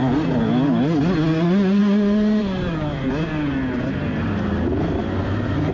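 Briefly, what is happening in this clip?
Two-stroke 125cc motocross bike engine heard from on board at full throttle.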